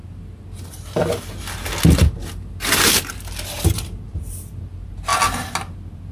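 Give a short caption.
Handling noise of small plastic telescope-kit parts over a paper sheet: several short bursts of rustling and scraping.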